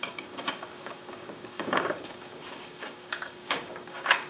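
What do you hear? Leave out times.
Light metallic clicking and clinking of a motorcycle drive chain being worked back onto the rear sprocket while the wheel is turned by hand.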